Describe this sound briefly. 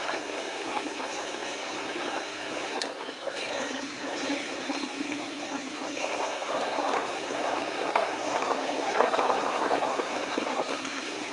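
Bicycle tyres rolling over a woodland dirt trail: a steady crackling rustle full of small ticks and rattles.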